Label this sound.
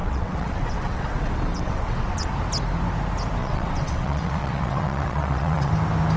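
ambient noise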